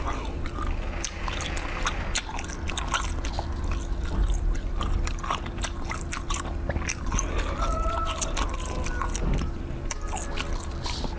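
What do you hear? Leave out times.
Close-miked biting and chewing of frozen green balls, with many sharp, crisp crunches.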